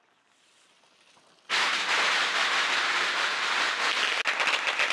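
A long string of Chinese firecrackers going off. After a near-silent start, a dense, rapid crackle of bangs begins suddenly under two seconds in and keeps going without a break.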